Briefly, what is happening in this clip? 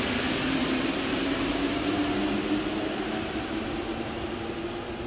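Rubber-tyred Paris Métro Line 1 train pulling out of the station.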